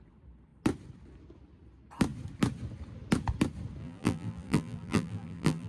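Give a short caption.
Fireworks display.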